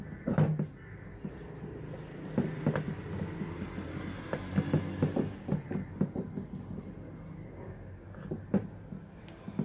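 Small screwdriver tip scraping and clicking against a brass tap spindle as a new rubber washer is pressed into its seat, with irregular sharp clicks.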